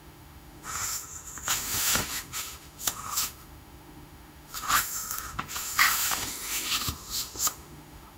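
Paper pages of a hardcover book being turned by hand: two faint rustling page turns, one about a second in and another about five seconds in, each with small crisp clicks of the paper.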